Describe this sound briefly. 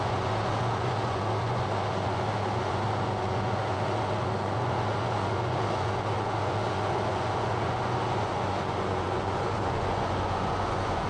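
Heavy diesel earthmoving machinery running steadily with a deep, even engine hum.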